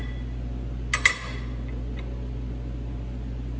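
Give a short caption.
Scattered light metallic clinks and taps as a new stamped ring gear is set onto a snowmobile Team clutch and turned into line with its bolt holes.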